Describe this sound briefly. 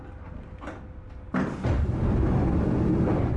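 Pneumatic sliding passenger doors of a Kintetsu 2430-series commuter car working at a station stop.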